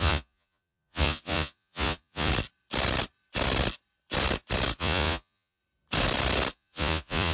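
Ryobi brushless cordless impact driver hammering in about fourteen short bursts of trigger pulls, some brief and some held for over half a second, trying to break loose a tight tractor lug nut.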